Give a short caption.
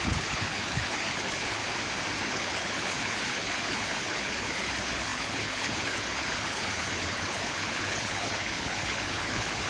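Wind buffeting the phone's microphone in gusts.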